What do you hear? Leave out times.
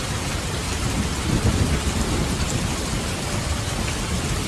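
Steady rain.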